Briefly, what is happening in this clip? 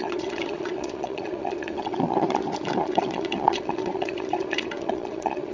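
Bonavita drip coffee maker mid-brew: irregular gurgling and sputtering of hot water over a steady low hum.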